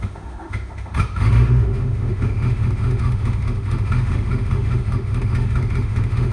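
The Maxum 2300 SC's inboard boat engine on a cold start. It catches about half a second in and then runs with a loud, steady low rumble until the sound cuts off suddenly near the end.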